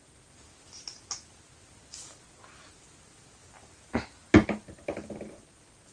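A few faint clicks, then two sharp knocks a little after four seconds in and a short clattering rattle: plastic acrylic paint bottles being set down and picked up among other bottles on a table.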